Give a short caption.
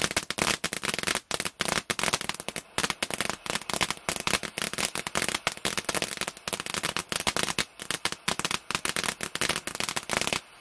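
Happy Deal Fireworks 'Season's greetings' linked ground fountain set crackling.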